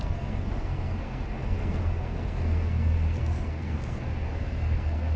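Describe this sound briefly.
Steady low rumble of city street traffic, with a few faint ticks over it.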